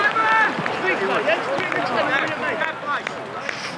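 Several men's voices shouting and calling over one another outdoors, with a few short sharp knocks: players celebrating a goal.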